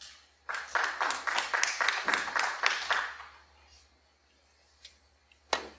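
Audience applause for a few seconds. Near the end comes a single sharp click: the cue tip striking the cue ball for the break-off.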